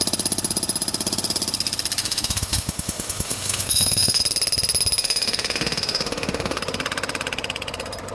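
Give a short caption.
Jackhammer breaking up cracked asphalt.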